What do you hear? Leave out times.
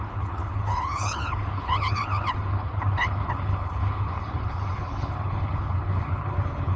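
Peregrine falcon chick giving short, wavering begging calls as it is fed.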